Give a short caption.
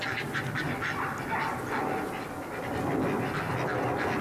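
A flock of ducks quacking in short repeated calls.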